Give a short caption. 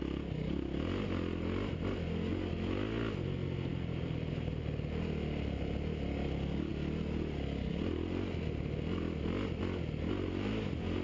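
Yamaha YFZ450 quad's single-cylinder four-stroke engine running under way, its pitch rising and falling as the throttle is opened and eased off.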